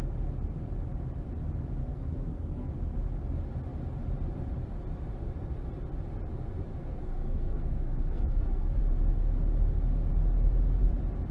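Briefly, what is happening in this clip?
Low, steady rumble of a car driving slowly through town streets, with engine and tyre noise heard from inside the cabin.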